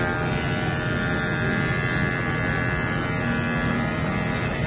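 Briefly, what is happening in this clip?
Corded electric pet hair clippers running with a steady buzz as they are worked through a small white dog's long fur.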